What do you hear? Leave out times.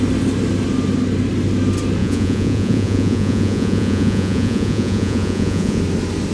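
Heavy earthmoving machine's diesel engine running steadily.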